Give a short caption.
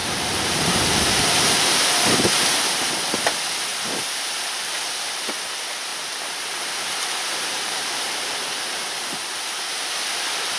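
Wind rushing steadily, swelling and easing in gusts, with a few soft thumps in the stronger gusts.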